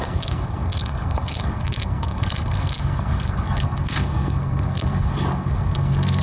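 Dogs chewing and tugging on a long dry stick over wood chips: scattered crackling and scraping of the splintering wood, with two sharper snaps a little past halfway. A low steady rumble runs underneath.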